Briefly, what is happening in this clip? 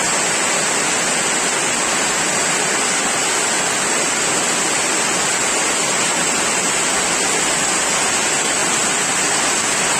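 Torrential monsoon rain pouring down, an even, unbroken hiss that holds steady without a break.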